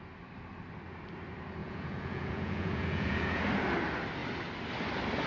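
High Speed Train with Class 43 diesel power cars passing through the station: the engine hum and rush of wheels on the rails grow steadily louder over the first three to four seconds as it approaches, then hold loud as it goes by.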